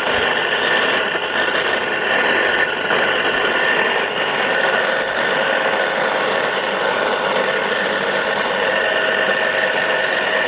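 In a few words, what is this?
electric cultivator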